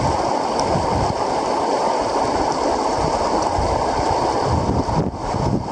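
Steady rush of river water running through shallow, rocky shoals.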